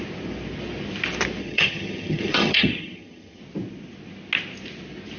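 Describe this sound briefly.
Snooker balls clicking during a break: the cue tip striking the cue ball and balls knocking into each other.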